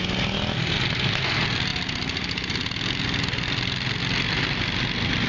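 Several riding lawn mower engines running at once as the mowers drive about, one close by, with a steady hum and a brief sharp click about a second in.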